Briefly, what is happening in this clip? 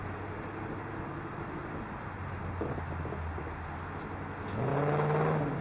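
Car on the move: a steady low engine drone under road noise.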